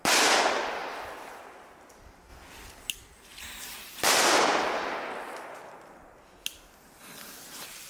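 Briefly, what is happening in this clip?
Firecrackers going off one at a time on the ground.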